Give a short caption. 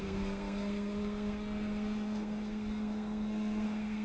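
Honda CBR600RR sport bike's inline-four engine running at steady revs under way, with wind rushing past.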